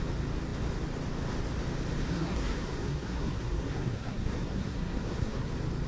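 Royal Enfield Classic 350's single-cylinder engine running at a steady speed on the road, heard under steady wind noise on the microphone.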